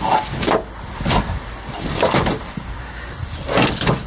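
New molded automotive carpet being lifted, pulled and shifted over a car's floor pan, making a series of about six short rustling swishes and soft thumps.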